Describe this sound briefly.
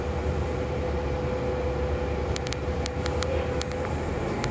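Cabin noise inside a New Flyer XD40 diesel city bus in stop-and-go traffic: steady low engine and drivetrain rumble under a constant whine.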